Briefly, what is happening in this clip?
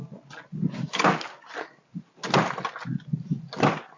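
A blade chopping into a green woody stem.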